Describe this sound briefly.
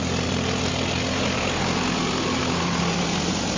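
Tractor diesel engine running steadily under load while pulling a rotavator through wet paddy mud, with the blades churning mud and water.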